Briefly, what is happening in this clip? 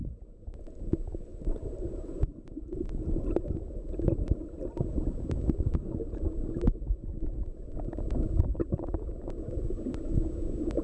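Muffled underwater rumble and gurgling water, heard through a camera's waterproof housing, with scattered small clicks.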